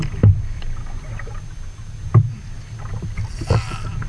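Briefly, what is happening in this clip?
A fishing kayak's hull on sea swell: water slapping and knocking against the plastic hull over a low steady rumble.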